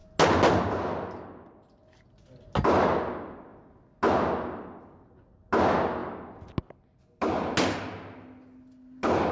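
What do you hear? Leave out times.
Glock 19 9 mm pistol firing steel-cased ammunition on an indoor range.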